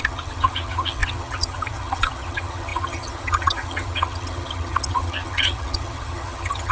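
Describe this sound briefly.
Small birds pecking and cracking sunflower seeds at a feeder.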